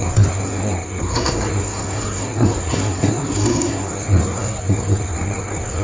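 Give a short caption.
Hands laying and smoothing fabric on a tabletop: a few soft, faint knocks and rustles.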